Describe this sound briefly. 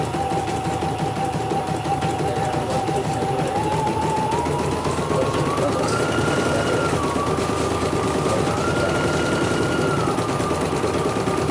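CNY portable embroidery machine stitching a design: a fast, even chatter of needle strokes over a motor whine.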